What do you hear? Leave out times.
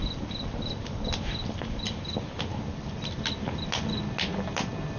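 Cricket chirping.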